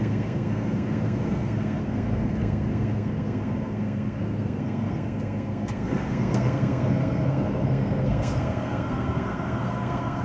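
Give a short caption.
Semi truck's diesel engine running steadily at highway speed, heard from inside the cab with tyre and road noise.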